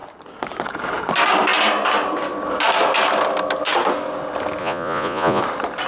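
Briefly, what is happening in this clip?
Paintball markers firing rapid strings of shots.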